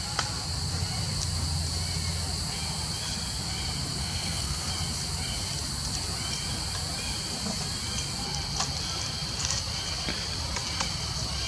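Steady high-pitched drone of insects, with a low rumble underneath and a few faint clicks.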